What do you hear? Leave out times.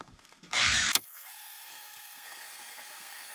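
A drill turning a paddle mixer through thinset mortar in a plastic bucket.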